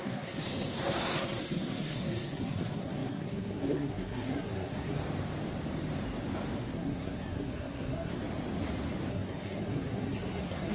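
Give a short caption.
CSX freight train of autorack cars rolling past at close range: a steady rumble of steel wheels on the rails, with high-pitched wheel squeals coming and going.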